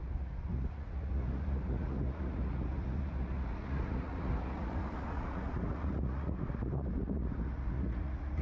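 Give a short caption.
A car driving past on the street.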